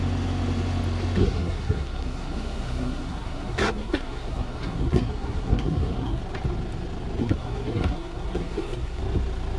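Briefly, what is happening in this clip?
Small vineyard tractor's engine running steadily as it drives.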